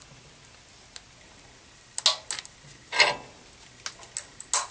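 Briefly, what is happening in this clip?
Metal vise being tightened by hand on old hard-plastic action figures: irregular sharp clicks and metallic clinks, a few at a time with short pauses between.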